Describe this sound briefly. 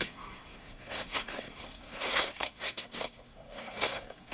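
Crisp crunching and tearing of fresh cabbage leaves being stripped off and cut against a boti blade, in irregular bursts.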